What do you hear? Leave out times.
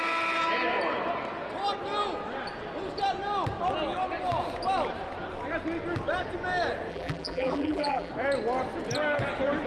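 A basketball bouncing on a hardwood court.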